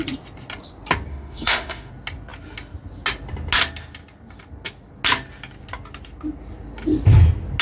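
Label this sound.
hand tools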